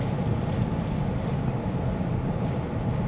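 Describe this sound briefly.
Steady rumble of a car driving on a rain-soaked road, heard from inside the cabin: engine and tyre noise on wet pavement.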